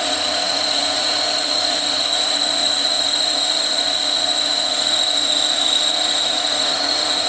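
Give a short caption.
Metal lathe running and turning down a brass bar with a carbide insert: a steady machine hum with fixed tones throughout.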